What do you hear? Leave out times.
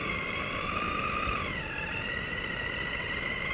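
Radio-controlled car's motor whining, its pitch rising and falling as the car speeds up and slows down.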